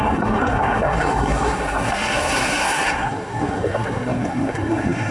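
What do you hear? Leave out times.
Underwater bubbling and low rumble of scuba divers' exhaled air, heard through an underwater camera housing, slowly fading.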